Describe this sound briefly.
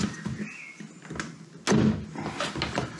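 Hand pop-rivet gun squeezed again and again to pull a long, fat headlamp-bowl rivet, which takes a lot of effort: a run of short clicks and clacks from the handles and jaws.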